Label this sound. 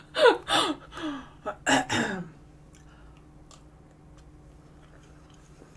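woman's voice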